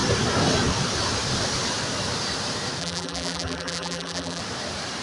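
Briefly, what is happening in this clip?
Ocean surf breaking over a rocky shore: a continuous wash of churning water.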